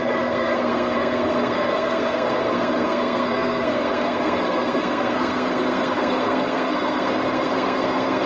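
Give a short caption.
Sur-Ron X electric dirt bike riding at a steady road speed: a steady whine from the electric motor and drivetrain over rushing road and wind noise.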